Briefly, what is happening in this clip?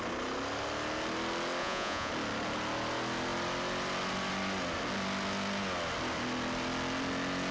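Honda XR600 single-cylinder four-stroke engine heard from on board while riding.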